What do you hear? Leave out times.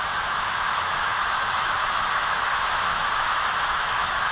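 Sound decoder's recording of a Siemens SC-44 Charger's Cummins QSK95 diesel prime mover running under throttle, played through an N scale model locomotive's tiny speaker.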